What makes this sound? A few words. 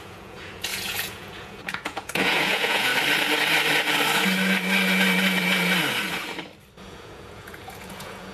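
blender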